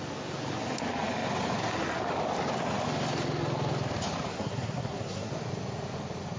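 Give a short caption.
A motor vehicle passing by.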